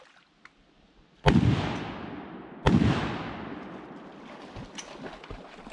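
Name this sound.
shotgun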